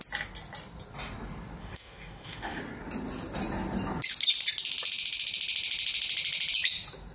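Fischer's lovebird giving two short sharp chirps, then, about halfway through, a loud fast pulsing trill lasting around two and a half seconds.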